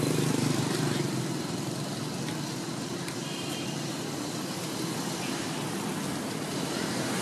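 Motorbike engine running steadily amid street traffic noise, with a car passing close near the end.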